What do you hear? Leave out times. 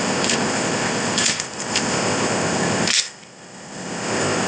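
Metallic clicks of a 13-inch Italian Batwing Swinguard switchblade being handled.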